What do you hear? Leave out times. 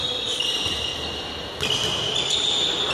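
Futsal being played on a hard indoor court: many short, high squeaks of sneakers on the floor, sharp thuds of the ball being kicked and bouncing, and players shouting, all echoing in a large hall.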